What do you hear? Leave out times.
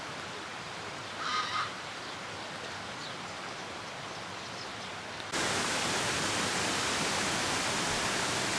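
Outdoor ambience: a steady rushing noise bed.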